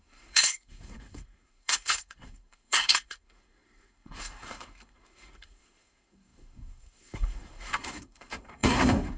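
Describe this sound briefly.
Debris and broken glass being cleared out of a truck cab by hand.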